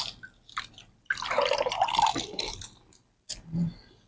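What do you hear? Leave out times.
Golgappas (pani puri) being eaten fast: the water-filled crisp shells are crunched and chewed wetly, with drips of the spiced water. The sounds come in irregular bursts.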